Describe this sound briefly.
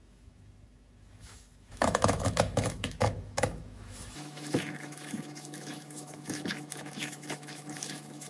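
Silicone spatula stirring and folding thick date-and-walnut batter in a glass bowl: many small, irregular, soft scraping and squelching strokes over a faint steady hum.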